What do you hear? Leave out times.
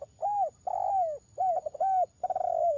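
Spotted dove cooing in repeated bouts, each a run of short coos that drop in pitch.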